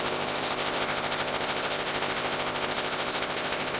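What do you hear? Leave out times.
Belt-driven workshop machinery, such as the lathe that turns and sands cricket bat handles, running steadily with a loud, dense mechanical noise.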